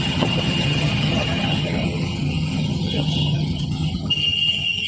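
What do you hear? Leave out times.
Background voices over a running motor-vehicle engine.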